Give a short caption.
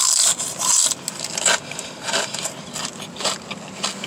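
Close-up mouth crunching as a crunchy snack is bitten and chewed.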